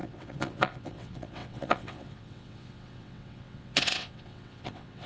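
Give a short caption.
Scattered small metallic clicks, clinks and knocks of screws and a metal fireplace frame being handled by hand, over a low steady hum.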